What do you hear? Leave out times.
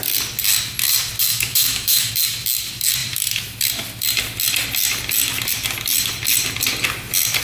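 Socket ratchet wrench clicking in a steady run of back-and-forth strokes as it backs out the gearbox oil drain bolt under a 1983 Honda CR250's engine.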